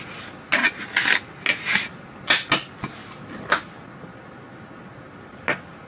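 Phone case being taken off and fitted onto an Asus Zenfone 10 by hand, with quick rubbing, scraping and clicking from about a half to three and a half seconds in, then three separate sharp clicks near the end as the case snaps into place.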